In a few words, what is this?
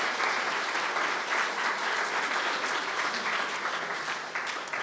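applause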